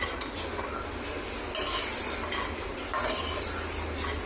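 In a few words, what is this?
spatula and wok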